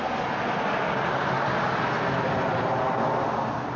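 A car driving past on the street, a steady rush of tyre and engine noise that swells slightly and then eases.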